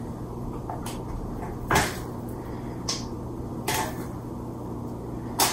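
A few short, quiet knocks and scrapes of a spoon against a stainless mixing bowl as thick batter is spooned into a loaf tin, the loudest about one and a half seconds in.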